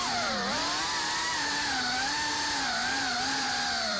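FPV quadcopter's brushless motors and propellers whining, the pitch rising and falling with the throttle, with a quick rise and then a dip about half a second in.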